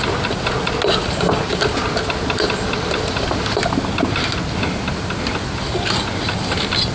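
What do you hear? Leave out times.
Socket ratchet ticking in rapid runs as head bolts are backed out of a Kohler K301 cylinder head.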